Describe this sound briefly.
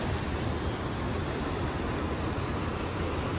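Waterfall plunging into a narrow rock gorge.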